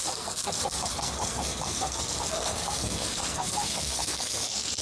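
Domestic hens clucking: a continuous run of short clucks, several a second, over a steady hiss.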